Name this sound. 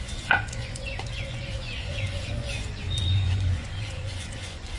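rolling pin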